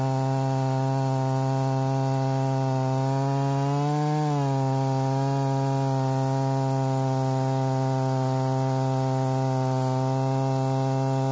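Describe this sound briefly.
Husqvarna 445 two-stroke chainsaw with a ripping chain running at high revs under load, ripping a log lengthwise in a chainsaw mill. The engine note wavers slightly.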